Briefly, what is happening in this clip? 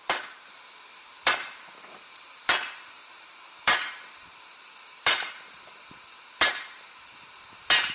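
Hand-forging of a red-hot Zweihander blade.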